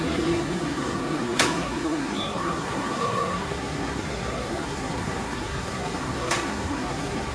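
Steady mechanical hum of a hydraulic baling press running, with two sharp clicks about five seconds apart.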